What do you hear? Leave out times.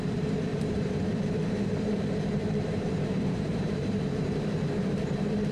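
Trolza-5275.03 "Optima" trolleybus running, heard inside the cabin: continuous road and running noise with an electric traction motor hum that slides down and up in pitch as the trolleybus slows and picks up speed, over a thin steady high whistle.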